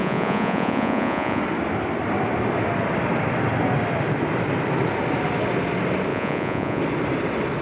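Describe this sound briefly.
A formation of four T-2C Buckeye twin-turbojet trainers flying low overhead.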